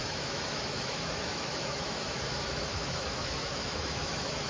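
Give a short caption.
Plastic hose extrusion line running: a steady hiss and low hum of its motors.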